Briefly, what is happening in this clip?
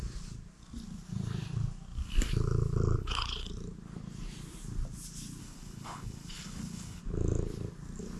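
Tabby cat purring while being stroked, a low rumble that swells and fades with each breath.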